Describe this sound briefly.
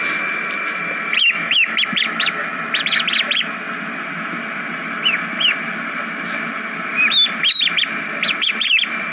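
Ducklings peeping: quick clusters of short high calls, with pauses between them, over a steady background hiss.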